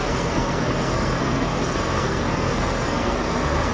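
Six-wheeled armoured police vehicle's engine running steadily as it drives.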